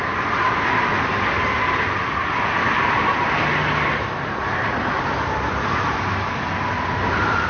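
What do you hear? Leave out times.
Steady motorway traffic noise: cars running past on the concrete toll road, mostly the hiss of tyres.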